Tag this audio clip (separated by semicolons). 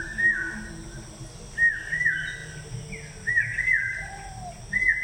jungle; chirping; forest